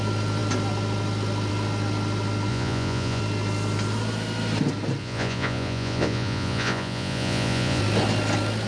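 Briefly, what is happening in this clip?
Diesel engine of a JCB 3DX backhoe loader running steadily while it digs soil and loads it into a tractor trolley.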